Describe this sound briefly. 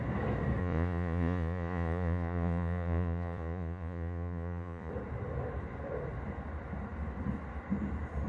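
Steady running noise of a JR Utsunomiya Line electric commuter train heard from inside the carriage.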